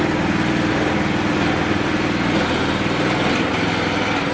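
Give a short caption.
A small engine running steadily, with a continuous rushing noise.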